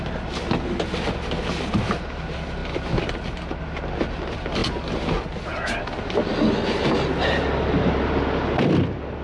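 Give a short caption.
Truck engine idling with a low, steady hum, with scattered clicks and knocks of handling inside the cab.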